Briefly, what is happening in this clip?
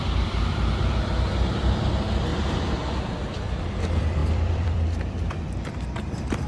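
Road traffic beside the course.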